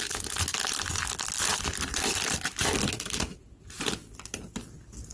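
A Topps baseball card pack's wrapper being torn open and crinkled in the hands: a dense crackle for about three and a half seconds, then only a few faint rustles.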